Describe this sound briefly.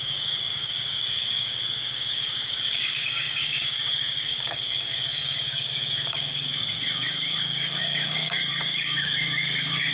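Rainforest ambience: insects drone steadily at a high pitch while birds repeat short chirps throughout.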